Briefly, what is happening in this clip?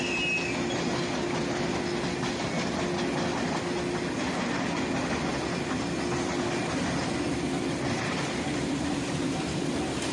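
A JR 381-series tilting electric express train running away from the platform, a steady rumble of wheels on rail with a few scattered clicks as it crosses rail joints.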